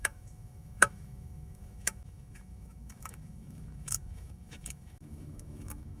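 A few scattered light clicks and taps of hand tools and parts being handled, the sharpest about a second in.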